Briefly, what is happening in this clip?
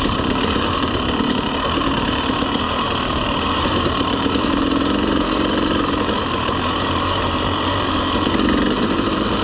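Dirt bike engine running at a steady, moderate throttle while the bike is ridden along at low speed.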